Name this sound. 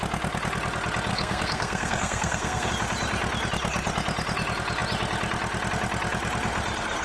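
power tool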